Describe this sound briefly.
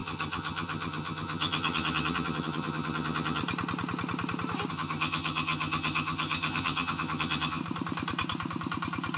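Homemade two-wheel hand tractor's engine running steadily under load as it pulls a trailer of wood along a muddy track, with a few short, louder spells of clatter.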